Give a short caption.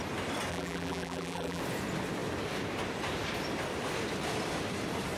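Freight cars of a mixed freight train (centerbeam flatcars, boxcars, covered hoppers and tank cars) rolling past at steady speed. The wheels make a continuous rumble on the rails, with occasional faint clicks.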